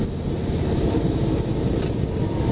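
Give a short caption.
Harley-Davidson Softail Slim's Twin Cam 103 V-twin engine running steadily while the motorcycle rides along.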